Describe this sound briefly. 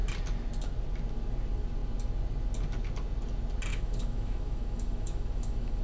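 Scattered clicks and taps of a computer keyboard and mouse, a dozen or so at irregular intervals, over a steady low background hum.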